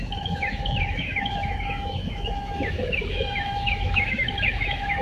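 Small birds chirping in a quick, overlapping chatter, over a low rumble, with a faint tone beeping about once a second beneath them.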